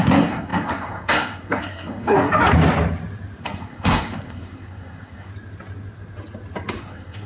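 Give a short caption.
Cookware being handled at a stove: scattered clinks and knocks of metal pots, lids and utensils.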